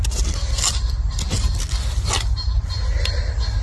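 Digging by hand in soil among tree roots: soft scraping with a few sharp clicks as the tool strikes or snips through roots, the loudest click a little past halfway, over a steady low rumble.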